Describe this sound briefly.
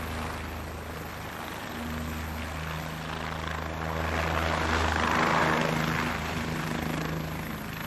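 Bell helicopter in flight, its rotor and engine running steadily.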